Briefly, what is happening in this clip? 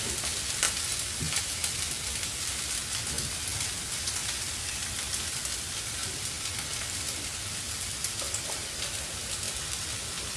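Spam and egg fried rice sizzling steadily in hot pans, with scattered light clicks of utensils against the pans and dish.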